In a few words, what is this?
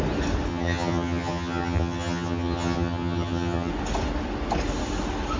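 freight train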